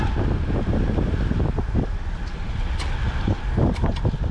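Wind rumbling on the microphone of a handlebar-mounted camera on a moving road bike, with a few light clicks through it.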